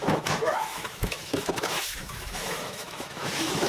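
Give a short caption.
A cardboard shipping box being opened.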